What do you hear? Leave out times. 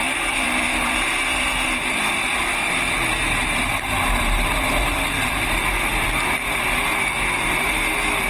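Dirt-track race car's engine running hard at racing speed, heard from inside the cockpit. Its pitch rises and falls again and again as the throttle is worked around the track, over a steady rushing noise.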